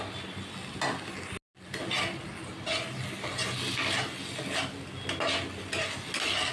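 Steel spatula stirring and scraping okra in thick yogurt masala around a nonstick kadai, in repeated irregular strokes over a low sizzle of frying. The sound cuts out briefly about one and a half seconds in.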